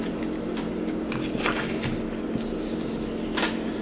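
A few faint, scattered clicks and light taps of game cards and cardboard pieces being handled on a tabletop, over a steady low hum.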